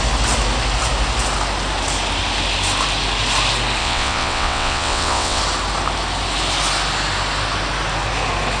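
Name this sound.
car engine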